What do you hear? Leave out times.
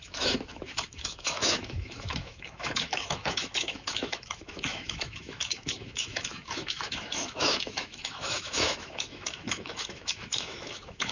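Close-miked eating sounds: chewing and mouth smacks over rice, with chopsticks clicking and scraping on the plates, an irregular stream of small clicks.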